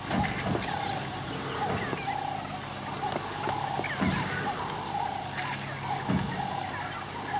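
African wild dogs twittering: many short, high chirping calls repeating over and over, faint.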